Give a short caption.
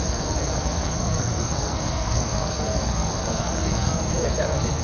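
Steady high-pitched chorus of summer insects buzzing without a break, over a low steady rumble.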